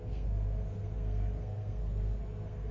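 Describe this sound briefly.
Engine drone of a river cruise boat heard on board.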